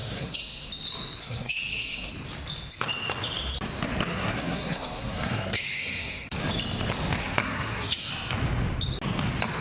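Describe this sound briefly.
Live basketball game sound: a ball dribbling and bouncing on a gym's hardwood floor, with many short sharp knocks, mixed with players' indistinct voices and calls.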